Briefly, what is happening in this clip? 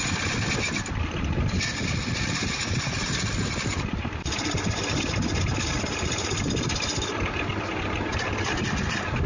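Woodworking power machinery running with a steady mechanical noise.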